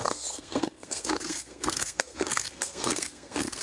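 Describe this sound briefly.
A person biting and chewing mouthfuls of crushed ice close to the microphone, in rapid, steady crunches.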